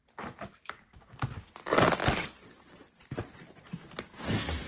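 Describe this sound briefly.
Cardboard shipping box being opened by hand: packing tape torn and pulled off, cardboard flaps scraping and rustling, with clicks and knocks from handling.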